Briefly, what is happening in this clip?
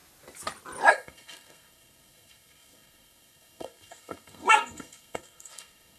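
Small dog barking in play.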